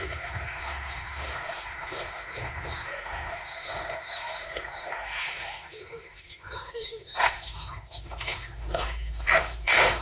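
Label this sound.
spoon stirring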